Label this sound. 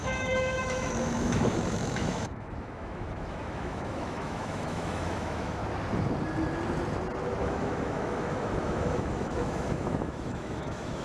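streetcar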